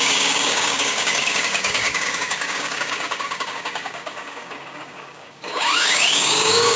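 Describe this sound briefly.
Brushless electric motor and drivetrain of a DHK Zombie 8384 RC monster truck whining as the throttle is worked with the wheels spinning in the air. A few quick rising blips lead into a long run that winds down slowly.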